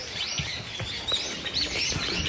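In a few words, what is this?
bird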